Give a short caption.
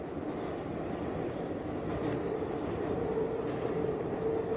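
R160 subway car running through a tunnel, heard from inside the car: a steady rumble of wheels on rail with occasional faint clicks.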